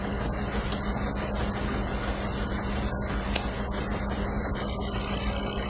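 Steady low mechanical hum of laundromat machinery, with a light click about three and a half seconds in.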